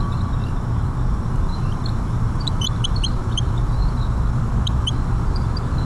Cockroach chorus, Exxon Mobile building, Downtown Houston, Texas
Cockroaches singing like pretty birds, en masse! Recorded among them, perched in the middle of a jasmine garden - where they were hiding... Urban, insects, cars, traffic, night sounds.
Church Audio CA-14 omnis with binaural headset > Tascam DR100 MK-2
TX, USA, 29 July, ~01:00